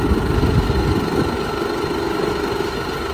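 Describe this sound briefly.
Off-road vehicle's engine running steadily near idle.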